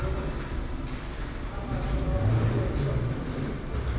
家樂福淡新店, 淡水區, New Taipei City - Escalator and Stroller
In supermarkets, Escalator and Stroller
New Taipei City, Taiwan, 11 March 2016